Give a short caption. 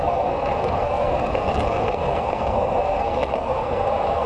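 Steady rush of wind and road noise from a vehicle moving down a mountain road, with wind buffeting the microphone as a low, fluttering rumble.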